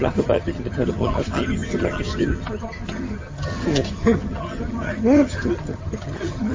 Tempelhofer Park, Berlin, Deutschland - temporary library in an old phone booth
a temporary library installation in an old phone booth, a man reads from a strange book about the human character.
(Sony PCM D50, DPA4060)